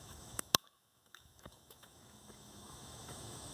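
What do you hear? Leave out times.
Pickleball paddles hitting a plastic pickleball during a rally.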